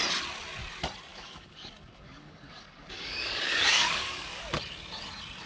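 Electric motor of a 1/16-scale Xinlehong Q901 RC monster truck whining as it accelerates across sand, in two bursts, each followed by a sharp knock.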